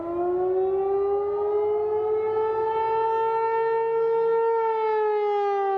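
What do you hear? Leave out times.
Federal Signal 508 rotating outdoor warning siren sounding a wail for its test. The pitch winds up, holds.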